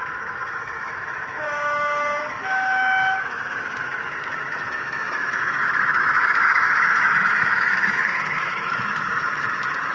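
Model diesel locomotive's DCC sound decoder sounding a two-tone horn, a lower note then a higher note, each under a second long, about one and a half seconds in. The train's running sound then swells, loudest around six and a half to seven and a half seconds in as it passes close.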